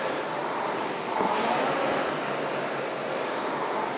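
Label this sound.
rowing machine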